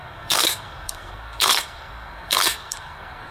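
KWA Radian gas blowback airsoft rifle running on green gas, firing four single shots about a second apart.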